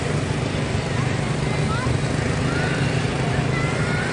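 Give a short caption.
Steady city street traffic: motorbikes and cars passing on a wide road.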